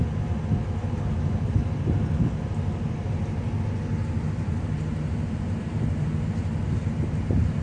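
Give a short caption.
Steady low engine rumble with a faint steady hum, mixed with wind buffeting the microphone.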